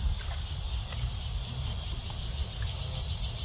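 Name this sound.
insect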